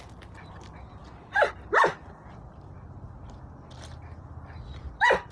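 A dog barking: two pairs of short barks, each falling in pitch, about one and a half seconds in and again near the end.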